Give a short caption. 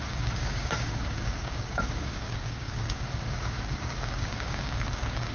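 Sliced lotus root sizzling in soy sauce and sugar in a wok as it braises, stirred with a spatula that clicks against the pan now and then.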